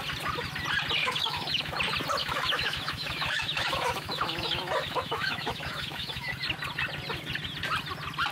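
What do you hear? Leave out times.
A flock of chickens clucking continuously while they feed at a pan of grain, many short calls overlapping, with a faint steady low hum underneath.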